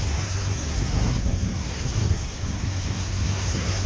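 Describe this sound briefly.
High-pressure wash wand at a self-serve car wash spraying water onto a motorcycle: a steady, loud hiss of spray over an even low hum.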